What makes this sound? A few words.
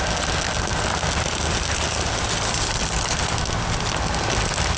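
campfire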